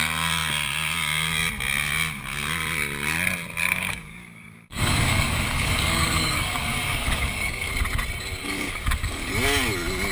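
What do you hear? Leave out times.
Off-road dirt bike and quad engines revving up and easing off as they ride a dirt track, the pitch stepping with gear changes. The sound is close to the bike on the onboard shots.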